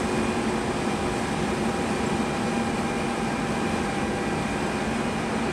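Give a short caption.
John Deere T670i combine harvester running while cutting barley, its engine and threshing gear making a steady drone.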